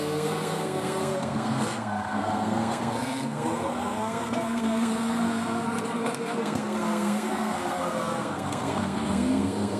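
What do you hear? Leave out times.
Several small race car engines running hard around a figure-8 track, overlapping, their pitch rising and falling over and over as the cars accelerate, lift and pass.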